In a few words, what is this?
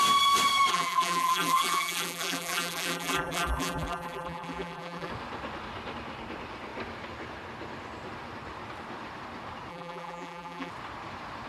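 steam locomotive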